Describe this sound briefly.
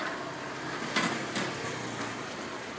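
Metal tongs clicking against a wire charcoal-grill grate as meat is turned: about three sharp clicks, over steady street traffic noise.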